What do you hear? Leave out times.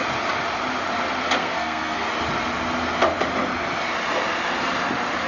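Caterpillar 320D hydraulic excavator working: its diesel engine and hydraulics run steadily as the bucket digs and lifts soil and rock. A few sharp clanks come through.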